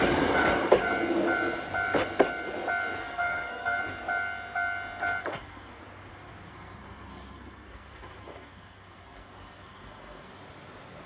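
Japanese level-crossing warning bell dinging about twice a second while a Choshi Electric Railway train rolls past, its wheels clacking over the rail joints; bell and train noise stop about five seconds in. A car can be heard approaching near the end.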